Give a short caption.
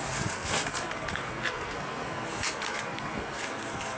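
Clear plastic blister and cardboard backing of a Hot Wheels car package crinkling and crackling as hands pull it open, with scattered sharp clicks and scrapes.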